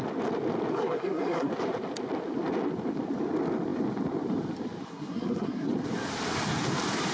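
Wind buffeting the microphone outdoors, a steady low rumble. About six seconds in, a brighter hiss suddenly joins it.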